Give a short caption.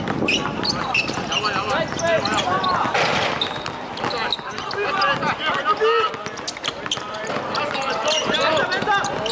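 Basketball dribbled and bouncing on an outdoor hard court, with many short sharp bounces, under players and spectators calling out and talking.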